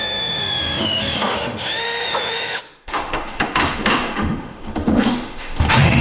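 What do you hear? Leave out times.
Cordless drill running under load as a 5/16-inch bit bores through a boat transom.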